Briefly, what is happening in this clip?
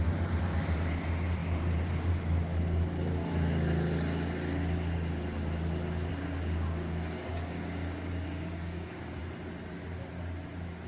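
Taiwan Railways DR3000 diesel multiple unit pulling out of the station, its diesel engines running with a steady low drone.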